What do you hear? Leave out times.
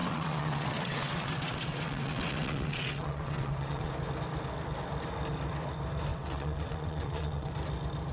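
A 2003 Pontiac Grand Am, cut in half and running on caster wheels at the back, accelerating hard at about 65 mph.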